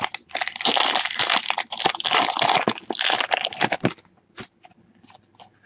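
Foil trading-card pack wrapper being torn open and crinkled, dense crackling for about three and a half seconds, then a few light taps as the cards are handled.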